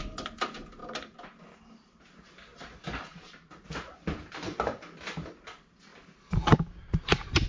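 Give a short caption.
Irregular knocks and thunks as a top-loading VCR and the boxes around it are shifted and pulled off a metal wire shelf.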